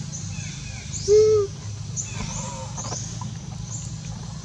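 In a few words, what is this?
monkey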